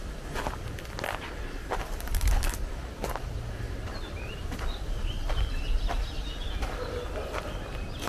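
Footsteps on the ground at a walking pace, with faint bird chirps in the background.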